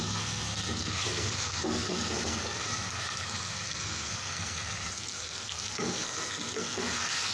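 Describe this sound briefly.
Marinated boneless chicken pieces sizzling steadily as they pan-fry in hot oil in a nonstick kadai.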